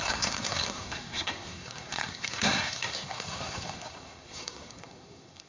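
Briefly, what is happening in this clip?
Kitchen cooking sounds: a utensil clinking and scraping against a pot and a ceramic bowl as cooked pasta, potatoes and chard are stirred and tossed, with wet squelching of the food.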